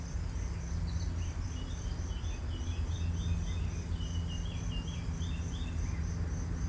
insects and ambience on a hot afternoon in petra's favorite spot in maribor